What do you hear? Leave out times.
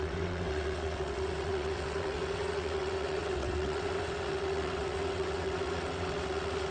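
Bobcat S185 skid steer's diesel engine running steadily while it drives its concrete mixer attachment.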